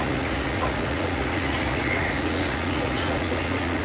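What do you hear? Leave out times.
Steady low hum of small electrical machinery running without change, with a constant deep drone underneath.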